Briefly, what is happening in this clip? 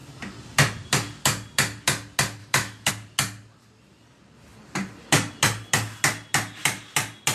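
Hammer blows on a gas-charged mono shock absorber clamped in a bench vise, metal on metal with a short ringing after some strikes.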